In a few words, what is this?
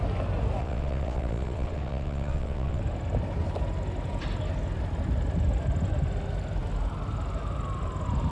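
wind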